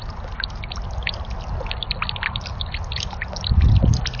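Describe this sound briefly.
A bird bath's small fountain spraying and splashing steadily into the basin, with a few short, louder splashes.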